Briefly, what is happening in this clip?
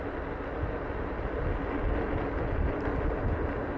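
Egret X electric scooter riding over gravel: steady tyre and rolling noise with irregular low rumbles and knocks from the rough surface.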